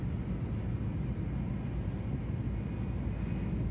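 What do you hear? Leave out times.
Steady low rumble of engine and tyre noise inside a moving car's cabin.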